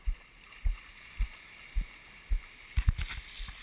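Footsteps through shallow wash on wet sand jolting a handheld camera: low thumps about twice a second, a quicker cluster about three seconds in, over a steady hiss of surf wash and wind.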